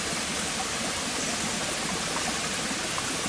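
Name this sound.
running water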